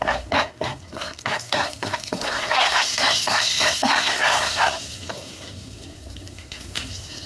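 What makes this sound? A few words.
stirring spatula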